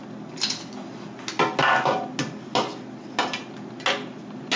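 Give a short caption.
Metal tongs clinking and knocking against an aluminium pot and a metal tray in irregular clicks as a boiled crab is lifted out.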